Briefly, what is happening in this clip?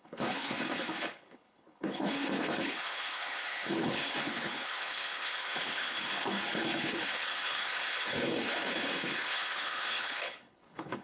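Cordless drill-driver running in bursts as it backs screws out of a laptop's plastic top case.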